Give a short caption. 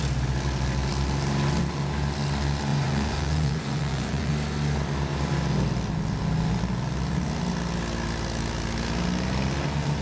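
Red Roo SP7015 stump grinder running at full throttle as its cutter wheel grinds into a large cypress stump. The engine note dips and recovers several times as the wheel bites into the wood and comes free.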